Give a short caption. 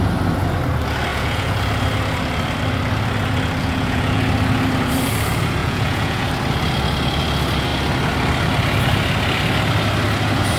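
Fire engine's diesel engine running steadily at idle, a constant low drone.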